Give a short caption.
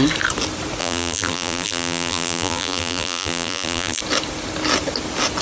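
Chewing and crunching of crispy pata, deep-fried pork knuckle, with irregular sharp crackles throughout.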